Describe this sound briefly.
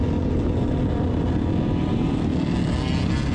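Engines of the rider's own quad and a pack of quads and dirt bikes running at highway speed, heard from the quad's handlebars: a loud, steady engine note whose pitch rises and falls with the throttle, over a rush of wind noise.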